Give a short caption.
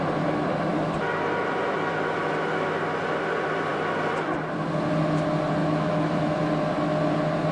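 Metal lathe running steadily while turning down a polyurethane skateboard wheel.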